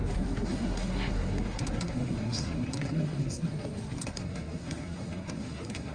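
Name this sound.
car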